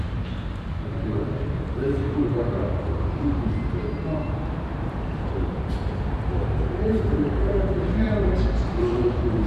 Altstadt, Düsseldorf, Deutschland - Düsseldorf, K20, Entry Hall
At the entry hall of the contemporary art museum K20. The sound of voices and steps reverbing in the open hallway with a small water pool.
This recording is part of the exhibition project - sonic states
soundmap nrw - topographic field recordings, social ambiences and art places